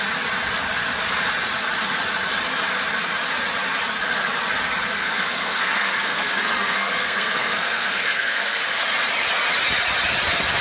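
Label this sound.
jet turbine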